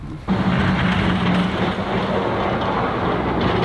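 Road traffic passing on a snow- and slush-covered road: a steady tyre hiss over a low engine hum, starting suddenly about half a second in.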